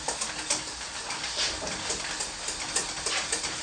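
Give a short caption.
Food frying in a pan on the stove: a steady sizzle with scattered crackles, and light clicks and scrapes of a utensil stirring in the pan.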